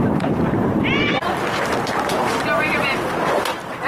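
High-pitched shouts and calls from players and spectators at a softball game, over low wind rumble on the microphone, with a couple of sharp clicks. The sound changes abruptly about one and a half seconds in.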